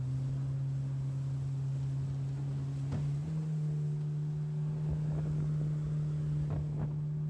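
Outboard jet motor pushing a jon boat upriver, running steadily; its hum steps up in pitch about three seconds in. Water rushes past the hull underneath.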